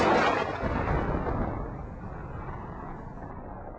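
A sudden loud boom that rumbles on and slowly fades away over about four seconds.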